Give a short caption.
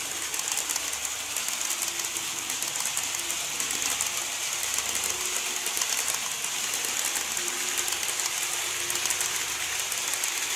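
N-scale model trains (KATO E231 series and TOMIX 103 series) running over a model truss bridge: a steady, even rattle of small wheels on track with a faint electric motor hum underneath.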